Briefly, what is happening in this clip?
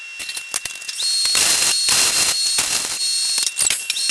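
Electric arc welder welding a steel pipe mast.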